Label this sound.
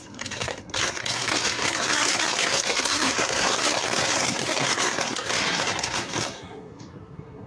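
plastic bag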